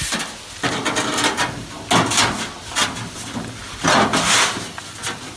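Steel baffle plate scraping and clanking against the inside of a steel hot water heater tank as it is worked into place: several scrapes and knocks, the loudest about two seconds in.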